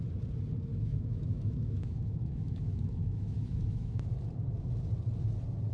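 Steady low rumble of a car driving on a wet road, heard from inside the cabin: engine and tyre noise with no change in pace.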